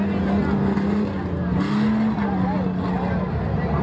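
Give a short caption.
Off-road 4x4 engine revving hard under load in mud, its pitch climbing and dropping again and again, with spectators' voices and shouts over it.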